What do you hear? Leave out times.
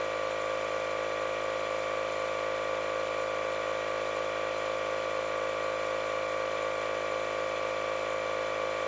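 Milwaukee M12 cordless compact inflator's compressor running steadily as it pumps up a low tyre.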